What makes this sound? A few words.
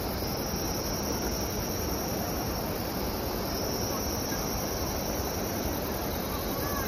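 insects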